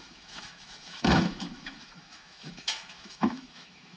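Black cement-mixing pans used as feed pans being picked up and knocked together: one loud thump about a second in, then two lighter knocks near the end.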